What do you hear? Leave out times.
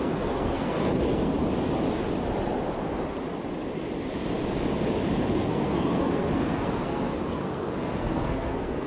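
Ocean surf breaking and washing up a sandy beach, a continuous rushing wash that swells and eases as waves come in, with wind buffeting the microphone.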